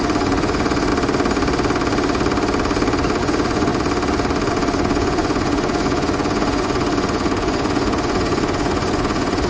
8mm Projector Close Rewind
Sound of rewinding an 8mm film reel with a "Braun Visacustic 2000 digital". Close-up recording with a Tascam DR-05
noise, motor, super8, projector, machine, mechanical, 8mm, film